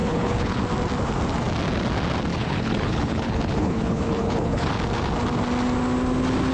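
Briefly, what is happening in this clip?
Kawasaki Ninja ZX-10R's inline-four engine running at cruising speed under a steady rush of wind over the microphone; the engine note drifts slowly up and down.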